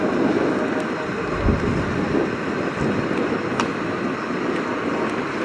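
Boat engine running steadily on open water, with wind on the microphone. One sharp click about four seconds in.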